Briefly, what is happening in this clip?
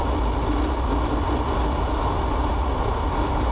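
Motorcycle engine running at a steady cruise with heavy wind and road rumble.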